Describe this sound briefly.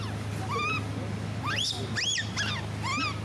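Baby monkey crying.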